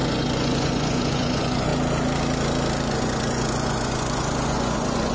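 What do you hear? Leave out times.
A PE100 portable scuba air compressor running steadily on its small petrol engine, the engine's running mixed with the compressor's pumping.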